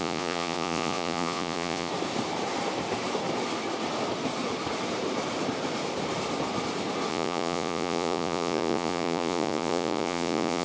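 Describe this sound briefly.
Ride-on live steam miniature train running along its track: a steady rumble of the cars' wheels on the rails with rapid clicking.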